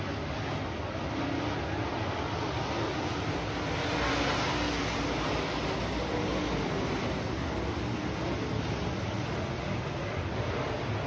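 A field of dirt-track modified race cars racing, their engines a loud, dense, continuous noise that swells about three and a half seconds in as the pack passes close by.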